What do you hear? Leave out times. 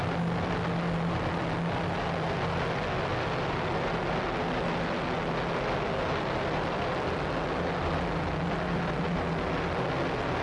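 Paint booth ventilation fans running: a steady, loud rush of moving air over a constant low hum, unchanging throughout.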